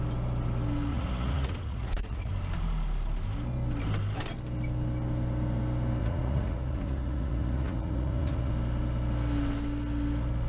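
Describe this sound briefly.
Case 580 Super K backhoe's four-cylinder diesel engine running steadily, heard from inside the cab.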